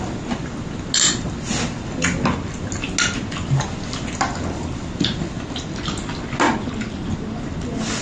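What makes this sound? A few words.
dishes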